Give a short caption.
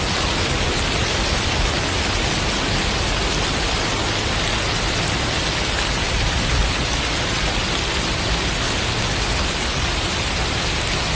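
Steady rain falling, an even, unbroken hiss of drops on a surface.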